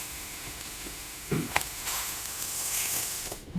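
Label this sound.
frying pan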